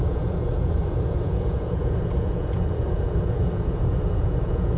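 Steady low rumble of background machinery, unchanging throughout.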